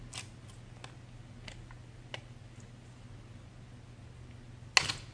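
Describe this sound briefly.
Light clicks and taps from an iPhone 6 display assembly and its metal shield plate being handled and turned over by hand.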